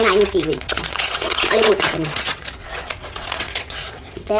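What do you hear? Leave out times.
Plastic snack packaging crinkling and crackling as a tray of seaweed snack is unwrapped and opened.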